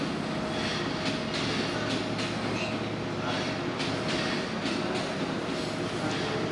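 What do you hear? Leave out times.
JR East 185 series and 651 series electric express trains pulling out of a station platform: a steady hum with several held low tones over the rumble of the cars rolling past.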